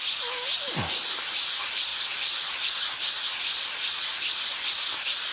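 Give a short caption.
Sharpening stone in a wooden box rubbed back and forth on wet-and-dry abrasive paper over a glass sheet, giving a continuous gritty hiss in quick, regular strokes as the stone is ground flat.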